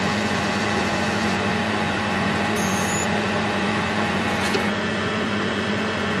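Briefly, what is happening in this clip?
Steady electrical hum and hiss of the Enjoywood M4 galvo laser engraver standing powered on with its red aiming light lit, not engraving.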